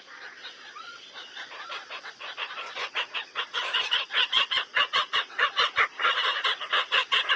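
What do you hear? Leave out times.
A roosting flock of Asian openbill storks calling in long runs of rapid, rattling pulses, loudest in two spells.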